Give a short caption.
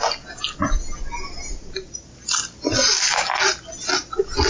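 Close-up chewing and biting of a BLT sandwich and tater tots: irregular crunches and clicks of food in the mouth.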